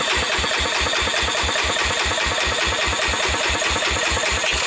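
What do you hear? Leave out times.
1998 Honda TRX300EX single-cylinder engine being cranked over for a compression test, carburetor off and gauge in the plug hole, in a fast, even rhythm of pulses. The gauge climbs to about 150 psi, a sign that the low compression has recovered.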